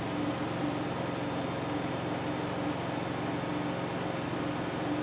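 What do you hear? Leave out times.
Kubota compact tractor's diesel engine running steadily.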